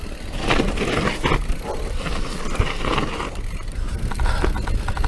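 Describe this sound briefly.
Enduro mountain bike riding down a dirt forest singletrack: tyres rolling over the ground, with frequent rattles and clicks from the bike, and wind rumbling on the microphone.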